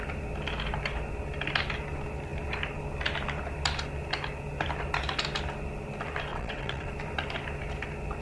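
Computer keyboard typing: quick, irregular runs of keystroke clicks with short pauses between them, over a steady low hum.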